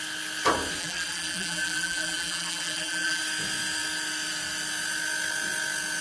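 Daiwa electric fishing reel motor running steadily under load, a constant high-pitched whine as it winds line in against the weight of a hooked fish on the bent rod. A single short, sharp sound is heard about a second in.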